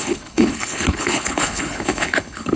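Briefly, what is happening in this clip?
Cardboard mailer box being opened by hand: flaps rustling and scraping, with irregular sharp crackles and taps as the cardboard is bent and handled.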